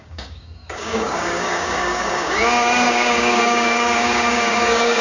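Countertop blender switched on after a few knocks, its motor blending a thin pie batter of milk, oil, eggs and flour. It runs loud and steady, with a whine that rises and settles about two and a half seconds in.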